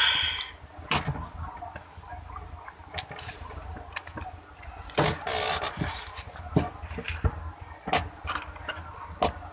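A handful of sharp, isolated taps at irregular intervals, each very short, with a brief harsher sound lasting about a second at the very start.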